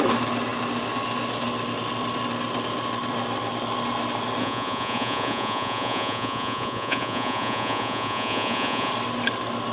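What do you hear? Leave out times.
Drill press motor running steadily while its bit drills through a thin aluminum plate, a constant hum with a steady whine over it.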